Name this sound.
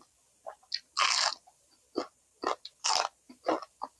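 chewing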